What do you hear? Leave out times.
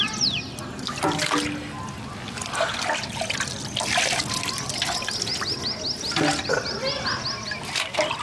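Water sloshing and trickling in a large cooking pot as leaves and whole raw chickens are put in, with scattered knocks and clatters.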